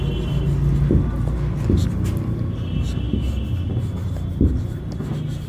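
Marker pen writing on a whiteboard, with a few short knocks as it strikes the board, the loudest near the end.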